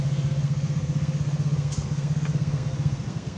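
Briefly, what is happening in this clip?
A motorbike engine running steadily close by.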